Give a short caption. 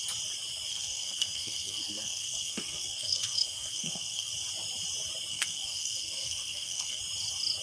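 Steady chorus of night insects such as crickets: several high-pitched trills, one pulsing in a fast repeating pattern.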